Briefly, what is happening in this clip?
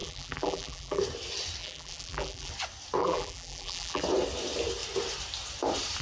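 Wooden spoon stirring pieces of liver in a spiced sauce in a metal saucepan, knocking and scraping irregularly against the pot while the sauce sizzles.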